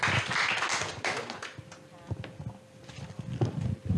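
Brief scattered applause from a small audience: a run of claps that thins out and fades within about a second and a half, leaving only a few faint taps.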